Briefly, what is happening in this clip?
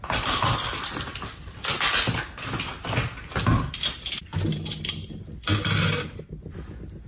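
Stainless-steel drinking straws and silicone kitchen pieces being picked up and handled.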